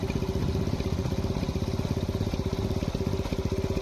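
Honda Activa scooter engine idling with an empty plastic bottle fixed over its exhaust, giving a rapid, even pulsing putter, a home-made trick to make it sound like a Royal Enfield Bullet.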